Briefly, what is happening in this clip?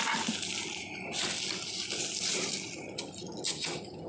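A knife cutting into fresh bamboo shoots as they are peeled, with irregular crisp cracks and crunches of the husk sheaths being split and pulled away.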